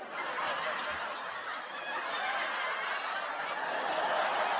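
Crowd laughter, a dense, continuous laugh track, growing louder toward the end.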